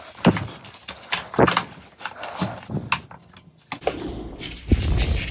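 Plastic headlight mask of a dirt bike being unhooked and handled: a few sharp plastic knocks and clicks about a second apart, then a duller thump near the end.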